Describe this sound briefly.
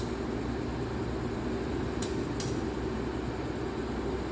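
Passenger train departing, its last carriages rolling past and moving away over a steady low rumble.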